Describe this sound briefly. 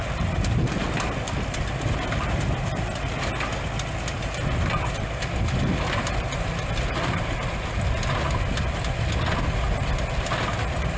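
Massey-Harris stationary baler at work.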